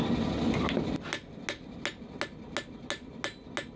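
Rounding hammer made by Daniel Moss striking a red-hot steel plate on an anvil with its rounded face to texture the surface: about nine evenly spaced blows at roughly three a second. A steady rushing noise is heard at first and drops away after about a second.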